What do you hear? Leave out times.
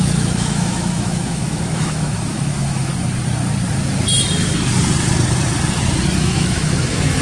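Motor vehicle engines running nearby, growing louder and fading away several times as traffic passes.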